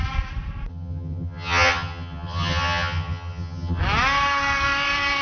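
2022 Ski-Doo Freeride 850 snowmobile with a GGB Mountain Can exhaust, its two-stroke engine revved hard and very loud. The pitch climbs steeply three times, and the last and longest rev, about four seconds in, holds high before cutting off at the end.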